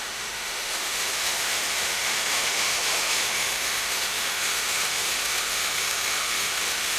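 Saab 9-3's 2.0-litre turbocharged four-cylinder engine idling steadily. The car is logging random misfires on cylinders 3 and 4, yet it seems to run smoothly with no misfire to be felt.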